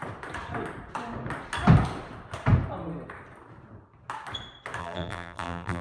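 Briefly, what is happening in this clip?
Table tennis rally: the plastic ball clicking sharply off the rubber of the paddles and bouncing on the table in quick succession, hit hard in forehand drive and counter-drive exchanges.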